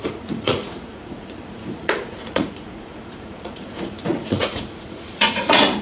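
Large cardboard shipping box being handled and its flaps pulled open: scattered taps and scrapes of cardboard, then a louder cluster of rustling and knocking near the end.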